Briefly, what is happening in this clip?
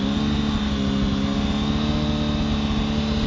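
Honda Hornet 900's inline-four engine through an IXIL silencer with its baffle fitted, held at a steady 4500 rpm for a static sound-level test.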